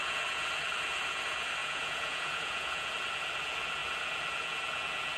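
Deber FU2 milling machine's horizontal spindle running steadily at its top speed of 1570 rpm. It makes an even whirring hum with a steady high whine over it and no knocking or grinding, the sign of a spindle drive in good running order.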